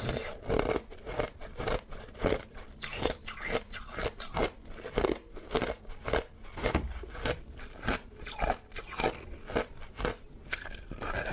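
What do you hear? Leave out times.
Teeth biting and crunching through a block of crushed, pink-dyed ice: rapid crackling crunches.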